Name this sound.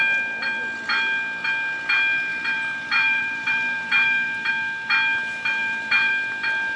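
crossing bell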